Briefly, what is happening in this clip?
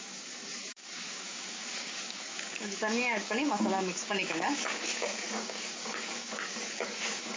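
Food sizzling in hot oil in a pan while it is stirred and scraped with a spoon: a steady hiss broken by frequent short scraping clicks.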